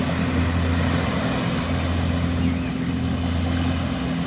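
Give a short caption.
Soft wash of small waves.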